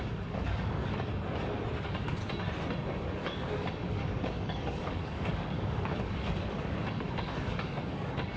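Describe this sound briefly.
Covered hopper cars of a grain train rolling past on jointed rail. The wheels click steadily over the rail joints in a continuous clickety-clack.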